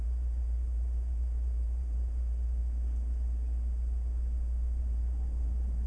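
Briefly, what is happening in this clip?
A loud, steady, deep hum.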